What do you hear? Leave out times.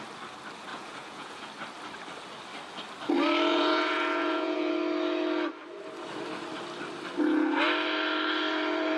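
Nickel Plate Road 2-8-4 Berkshire No. 765's chime steam whistle blowing long, long, short, long: the grade-crossing signal. The last blast sags in pitch before it cuts off. Before the first blast the train's running noise is heard.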